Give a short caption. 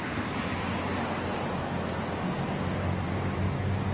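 Fire engine's diesel engine driving past amid road traffic.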